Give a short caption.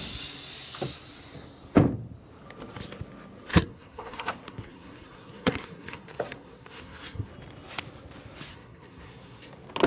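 Sharp metallic clacks and knocks at irregular intervals, from the curtain buckles of a curtainsider trailer being unlatched, heard through the open truck cab door.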